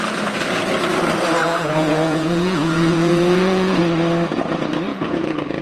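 Ford Escort Cosworth race car's stroked Cosworth YB turbo four-cylinder at full throttle. It accelerates hard, its note climbing through a gear from about one and a half seconds in, and breaks for an upshift about four seconds in.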